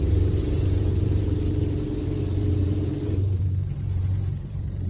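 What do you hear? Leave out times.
Steady low rumble of a car wash's machinery heard from inside the car while water runs over the windshield.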